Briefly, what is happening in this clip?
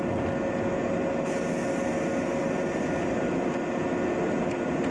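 Electric commuter trains standing at a station, their onboard equipment humming steadily, with a couple of steady tones running through the noise.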